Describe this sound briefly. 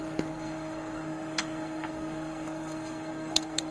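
Steady electrical hum with a few faint ticks from small steel tools and a sharpening stone being handled.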